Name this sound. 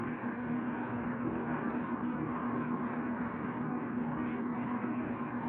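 hum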